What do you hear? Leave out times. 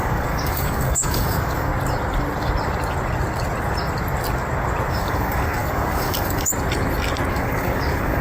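Goldfinches cracking seed at a tray feeder: faint, scattered small ticks over a steady low background rumble, with a couple of brief high chirps.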